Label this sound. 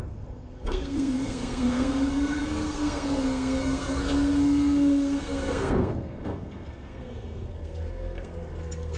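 garbage truck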